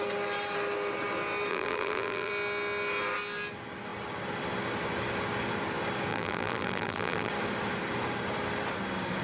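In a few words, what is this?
router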